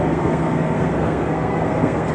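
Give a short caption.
Interior of an SNCF X73500 diesel railcar running along the line.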